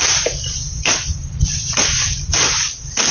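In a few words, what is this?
machete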